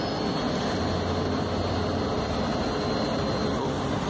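Articulated city bus drawing up and passing close by, a steady running noise of its drive and tyres with a low hum.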